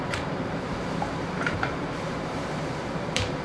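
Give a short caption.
Steady quiet room hiss with a handful of light, sharp clicks scattered through it.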